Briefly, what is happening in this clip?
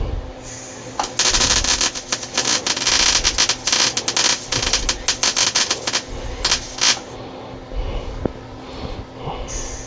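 Wire-feed welder crackling as it lays short welds on a new sheet-metal floor pan patch. The crackle comes in three runs with brief pauses between them.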